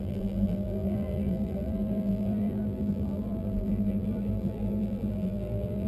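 Tigercat 1075B forwarder's diesel engine running steadily under crane work, heard from inside the cab as a constant drone with a steady hum, swelling slightly near the end.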